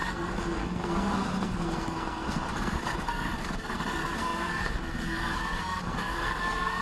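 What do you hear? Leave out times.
Racing kart engine at full load, its pitch climbing steeply again and again as the kart accelerates and falling back briefly between the climbs, with wind rush on the onboard microphone.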